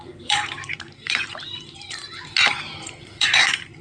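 Metal spoon stirring boiled white peas in a glass bowl of pani puri water. It clinks against the glass and sloshes the liquid in about five short bursts.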